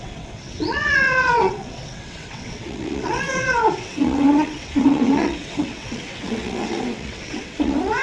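Domestic cats yowling while mating. There are three long drawn-out calls that rise and then fall in pitch, about half a second in, about three seconds in and about seven and a half seconds in, with shorter, lower calls between them.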